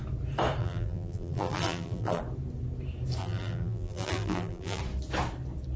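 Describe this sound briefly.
Kitchen knife chopping cooked meat on a wooden cutting board.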